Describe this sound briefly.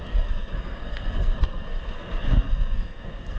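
Mountain bike descending a dirt trail at speed: wind buffeting the camera microphone over the hum of tyres on dirt, with scattered sharp knocks and rattles from the bike over bumps and roots.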